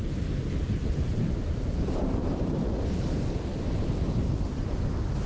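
Wind buffeting the microphone over the steady wash of breaking surf and waves running up the beach.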